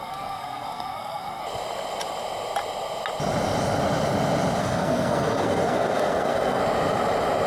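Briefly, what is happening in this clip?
Metal rods of a folding fire-pit stand being fitted together, with a few sharp clicks over a steady background hiss.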